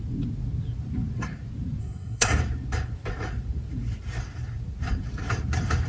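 Irregular run of sharp clicks and taps from hands working at a metal chimney pipe on a roof, starting about one and a half seconds in, over a low steady rumble.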